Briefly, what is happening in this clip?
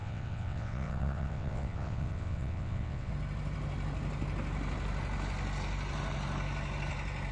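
Komatsu D20P bulldozer's diesel engine running steadily at an even speed.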